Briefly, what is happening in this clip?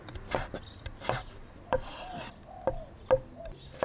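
Repeated wooden food-preparation strikes, like a cleaver or pestle working on wood.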